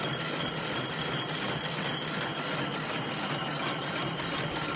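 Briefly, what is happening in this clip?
Double-strand barbed wire machine starting up and running.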